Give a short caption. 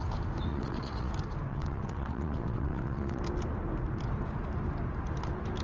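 Small irregular clicks of ground squirrels nibbling seeds and nuts close to the microphone.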